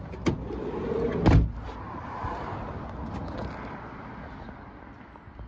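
Volkswagen California camper van's sliding side door rolled along its runner and slammed shut about one and a half seconds in, after a sharper click half a second in.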